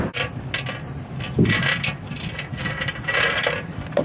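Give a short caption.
Metal leash chain and dog collars jingling and clinking irregularly as two Siberian huskies move about on their tethers.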